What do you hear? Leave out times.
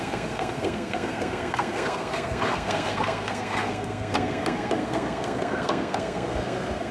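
Boondi frying.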